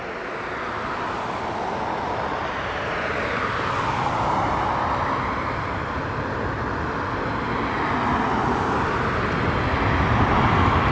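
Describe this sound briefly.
Jet engines of a pair of EA-18G Growlers (twin General Electric F414 turbofans each) run up for a formation takeoff.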